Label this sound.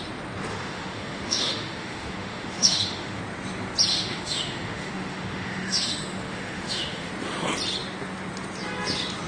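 footsteps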